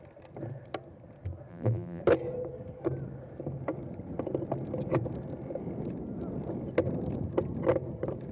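Bicycle ridden over rough ground, with irregular clicks and rattles from the bike and a rush of wind on the microphone that grows louder toward the end.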